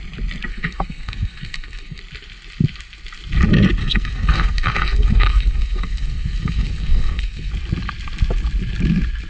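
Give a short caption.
Underwater sound through a diver's camera housing.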